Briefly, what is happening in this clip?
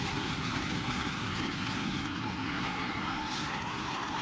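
Thirty-year-old Kioritz hammer-knife mower running steadily, its flail rotor shredding thick Simon bamboo culms, with a steady whine over the engine noise.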